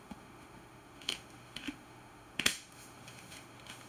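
A Blu-ray steelbook case and disc being handled: a few light plastic clicks and taps, with one sharp snap about two seconds in.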